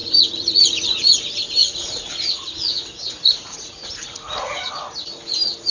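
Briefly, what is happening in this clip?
Chicks peeping, a steady stream of many short, high, falling peeps, faint, over the low steady hum of running egg incubators.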